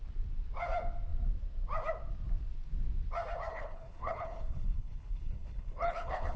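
A dog barking, about five short barks spaced irregularly over several seconds, over a steady low rumble.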